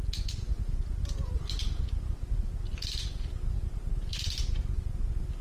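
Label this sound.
torque wrench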